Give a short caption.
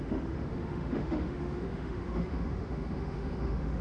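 Nankai Shiomibashi Line electric train running on the rails, a steady heavy rumble with a motor whine that slowly rises in pitch as the train gathers speed.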